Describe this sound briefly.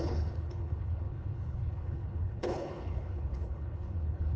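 Hammer striking an old bolt held on top of a bottom-expansion anchor bolt, driving it down into its hole in the concrete floor of a gun safe.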